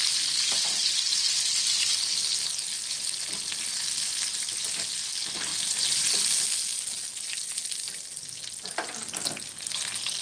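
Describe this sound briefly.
Marinated chicken 65 pieces deep-frying in hot oil in a small pan: a steady sizzle, with scattered sharp clicks of a metal slotted spoon against the pan as the pieces are turned and lifted out.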